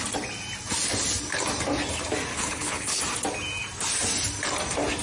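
Automatic cable cutting, stripping and pre-insulated ring-terminal crimping machine running: several short bursts of hissing air from its pneumatic actions, the longest about half a second, over the steady hum of its vibratory bowl feeder, with light mechanical clicks.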